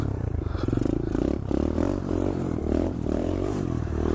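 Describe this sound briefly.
2015 SSR 125cc pit bike's single-cylinder four-stroke engine running under way, its pitch rising and falling over and over as the throttle is opened and eased.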